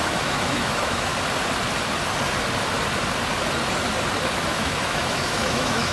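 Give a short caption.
Steady outdoor background noise.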